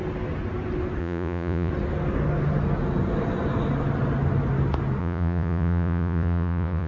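A steady low engine hum that shifts pitch a few times, over a bed of outdoor noise.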